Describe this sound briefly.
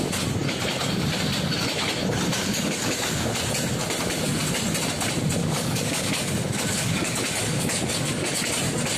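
A Myanmar passenger train heard from the window of one of its own coaches, running steadily with a continuous clatter of wheels over the rail joints.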